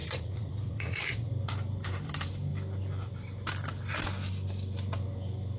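Plastic CD jewel case being handled and opened: a scatter of short clicks and taps, sharpest about a second in and again near the middle, over a low steady hum.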